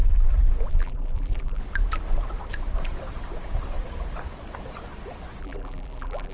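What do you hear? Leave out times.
Small lake waves lapping against shore rocks, with scattered little splashes and plinks.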